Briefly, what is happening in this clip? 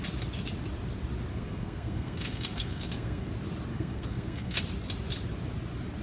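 Celery being cut into tiny pieces.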